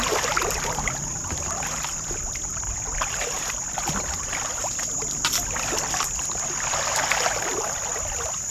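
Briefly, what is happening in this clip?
Kayak paddle strokes in calm river water: the blade dipping and pulling.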